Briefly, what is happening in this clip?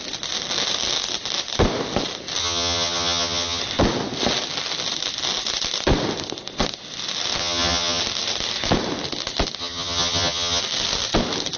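Firework display: ground fountains hiss steadily as they spray sparks.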